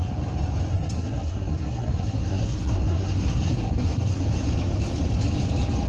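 Diesel-electric locomotive hauling a coach at low speed, its engine rumble growing steadily louder as it approaches.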